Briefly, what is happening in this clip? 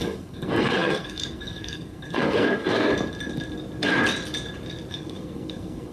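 A cat pawing at water in a ceramic bowl: four or five clinks and knocks against the bowl with some splashing, each strike leaving a short ring from the bowl.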